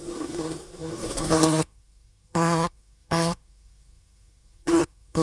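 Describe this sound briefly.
A fly buzzing in stops and starts: two longer buzzes.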